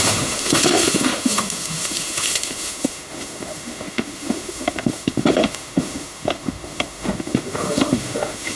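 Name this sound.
buffalo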